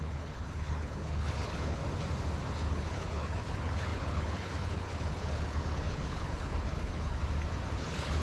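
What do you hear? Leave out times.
Sea surf washing onto a sandy beach, a steady rushing noise that swells now and then as larger waves break, over a constant low rumble of wind on the microphone.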